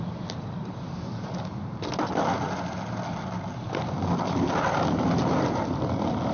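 Skateboard on asphalt: two sharp clacks of the board about two seconds in, a lighter click about a second later, then the wheels rolling over the pavement, easing off near the end.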